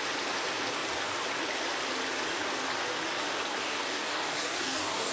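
Steady rushing and splashing of water jets pouring into a fishing pond.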